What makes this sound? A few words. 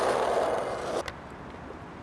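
skateboard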